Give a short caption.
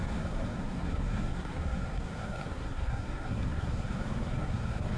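Kawasaki Ninja 650's parallel-twin engine idling steadily.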